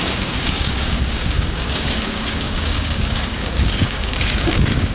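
Steady low rumble of city traffic with wind buffeting the microphone. A single low thump near the end.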